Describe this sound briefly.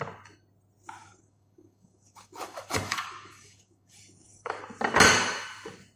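Knife cutting vegetables on a chopping board.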